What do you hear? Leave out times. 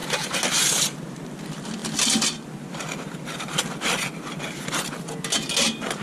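Thin titanium panels of a folding Tomshoo twig stove clinking and scraping as they are laid out and slotted together by hand.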